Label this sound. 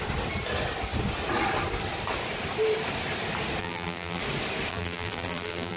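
pool ambience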